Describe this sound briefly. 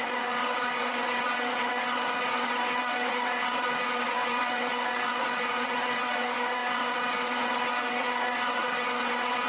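CNC router spindle running at a steady whine while its small bit mills lettering into a wooden disc, with cutting noise over it.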